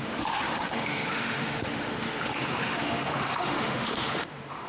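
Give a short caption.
Pool water sloshing and splashing around a person moving through it chest-deep, in irregular surges.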